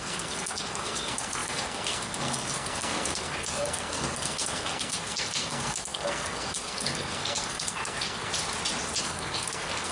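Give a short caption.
Steady rain, with many individual drops hitting a hard surface as sharp clicks, a few louder than the rest.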